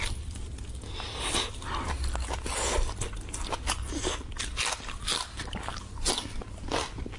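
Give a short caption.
Close-miked eating sounds: biting into and chewing braised meat with its skin, a dense run of sharp wet clicks and smacks throughout.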